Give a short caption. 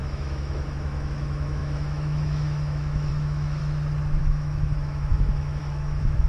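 Forestry harvester's diesel engine running at a distance with a steady low drone.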